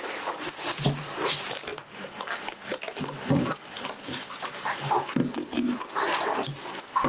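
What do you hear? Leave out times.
A chef's knife clicks and taps irregularly on a plastic cutting board as spring onion roots are trimmed. Short whining, voice-like sounds come and go throughout.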